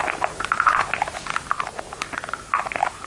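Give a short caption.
Shaving cream foam being squished and worked close to the microphone.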